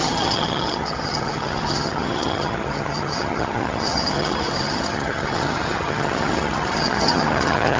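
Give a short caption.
Night street ambience.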